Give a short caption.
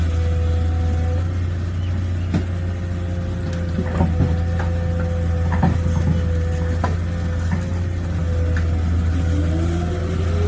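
Diesel engines running steadily: a Swaraj tractor idling close by and an L&T-Komatsu excavator working as it loads soil into the tractor's trailer.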